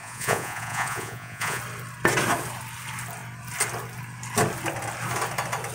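Wooden spatula scraping through fried rice against a cast-iron skillet as it is stirred, with soft scrapes and several sharper knocks on the pan.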